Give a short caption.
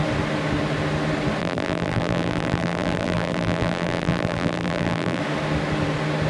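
2008 Galaxy box fan running.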